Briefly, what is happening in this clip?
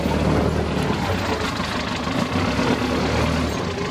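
An engine idling with a steady low hum. It is most likely the vehicle hauling the car-carrying flatbed trailer.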